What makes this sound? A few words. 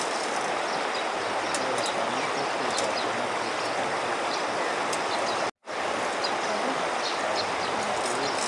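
river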